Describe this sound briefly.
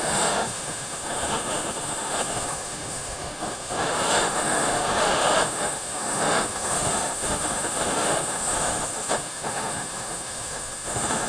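LPG canister burner running under a titanium pot of water close to the boil.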